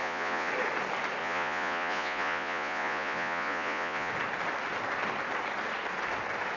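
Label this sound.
applause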